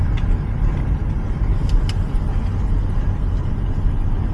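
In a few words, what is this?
vehicle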